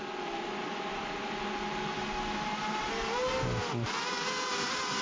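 Fishing drone's electric motors and propellers whining steadily in several tones. About four seconds in the whine gets louder and brighter as the motors spin up.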